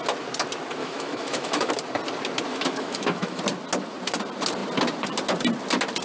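Hail striking a car's metal body: an irregular clatter of sharp clacks over a steady hiss.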